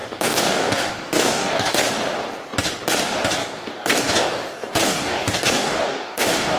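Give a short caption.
A 49-shot, 0.8-inch square fireworks cake firing.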